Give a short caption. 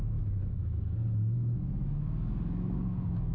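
Swapped-in LS1 V8 engine of a Mazda RX-7, heard from inside the cabin and loud, pulling the car along. Its note climbs in pitch, dips and climbs again a couple of times, over a steady road rumble.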